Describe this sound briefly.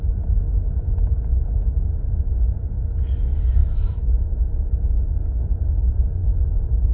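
Steady low rumble of a moving car heard from inside the cabin: road and engine noise while driving.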